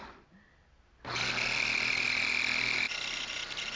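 Small electric food processor pulsed: the motor winds down and stops, then starts again a little over a second in and runs steadily, grinding a thick paste of squid, shrimp, onion and garlic. Near the end its sound changes and drops a little in level.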